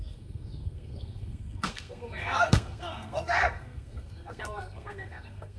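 A volleyball struck by players' hands: two sharp smacks about a second apart, the second the louder, with shouts from players and onlookers around them.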